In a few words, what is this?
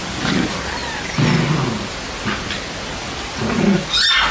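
puppy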